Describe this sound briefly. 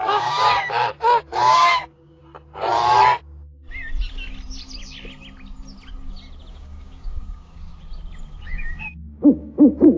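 A sequence of animal calls from different animals.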